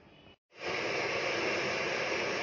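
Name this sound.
hair dryer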